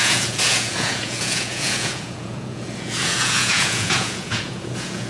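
Kitchen clean-up sounds: short hissing, rustling swipes, one longer about two and a half seconds in, and a few light knocks.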